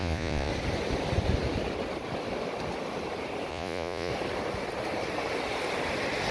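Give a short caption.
Surf breaking and washing up a sandy beach, a steady rushing noise.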